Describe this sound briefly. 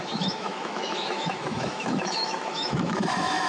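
Scattered bird chirps in dry bush, with now and then a sharp click.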